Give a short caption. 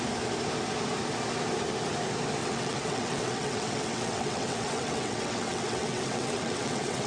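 Mini rice mill (husker and polisher) running steadily: a continuous mechanical hum with several steady tones over a hiss.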